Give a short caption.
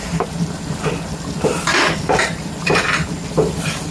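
Wooden spoon knocking and scraping against a metal pan while glutinous rice is stirred into bubbling coconut-milk and brown-sugar syrup.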